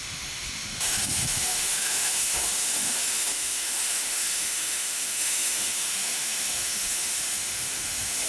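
LMS Stanier Black Five steam locomotive No. 45305, standing at the platform, letting off steam: a loud, steady hiss that starts suddenly about a second in.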